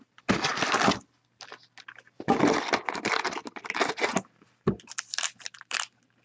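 Wrappers of basketball card packs being torn open and crumpled, in several short bursts of ripping and crinkling.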